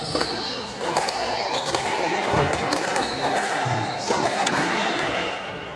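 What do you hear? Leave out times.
Squash rally: the ball knocks sharply and irregularly off rackets, the front and side walls and the wooden floor, with short high squeaks from the players' shoes on the court floor. The knocks echo in the enclosed court.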